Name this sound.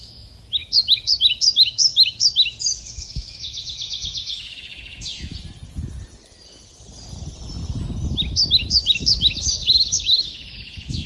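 bird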